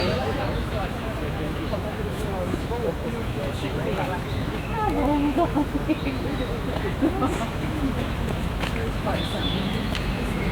Soundscapes > Nature
Cardiff - Walk From Bute Park To Cardiff Castle
Cardiff, City, Citycentre, urban, fieldrecording